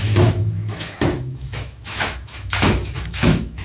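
Hands and sneakers thumping on a woven mat as a person crawls fast on all fours, a series of irregular thumps roughly two a second.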